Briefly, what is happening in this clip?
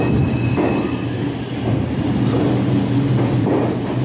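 New York City Subway train running, heard from inside the car: a steady low hum with its wheels clacking over rail joints, the clacks often coming in pairs.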